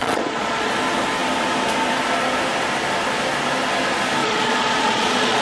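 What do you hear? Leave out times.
Steady hum of a Hitbox Multimig 200 Syn inverter MIG welder's cooling fan.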